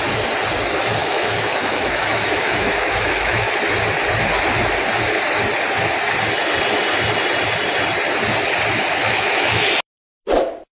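Hydra pick-and-carry crane's diesel engine running steadily at a worksite, heard as a constant noisy drone with a low rhythmic pulsing. It cuts off abruptly near the end, followed by a brief swish.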